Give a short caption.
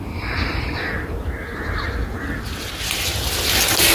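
Crows cawing several times.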